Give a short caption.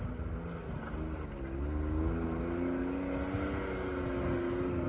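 Can-Am Maverick X3 side-by-side's turbocharged three-cylinder engine revving up and down under load as it climbs a steep muddy rut.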